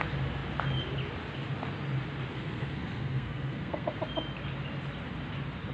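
Chickens clucking now and then, with a small run of short clucks about three and a half seconds in, over a steady low hum.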